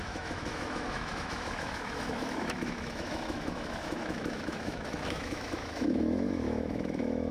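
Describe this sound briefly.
KTM 300 TPI two-stroke enduro motorcycle heard from the rider's onboard camera, running with the throttle opening and closing.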